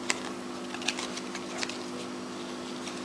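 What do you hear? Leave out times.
Foil wrapper of a trading-card pack crinkling as it is opened.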